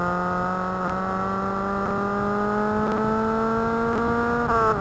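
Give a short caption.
Nissan 100NX's four-cylinder engine heard from inside the car, driven hard on a track.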